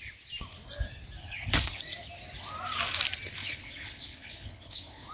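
Leaves and twigs of a lemon bush rustling and crackling as hands push through the branches to pick lemons, with one sharp snap about one and a half seconds in.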